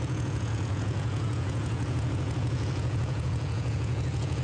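Super modified 4WD pulling truck engine running loud and steady at a constant pitch.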